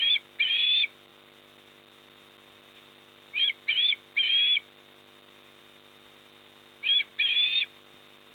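Eastern osprey giving whistled chirping calls: three bursts of two or three short rising chirps, about every three and a half seconds.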